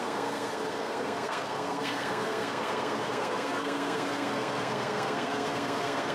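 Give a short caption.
Pikes Peak Cog Railway diesel railcar number 25 moving slowly past at low speed. Its engine gives a steady hum with a held whine, and there are a few sharp clicks along the track. The sound grows louder as the car draws near.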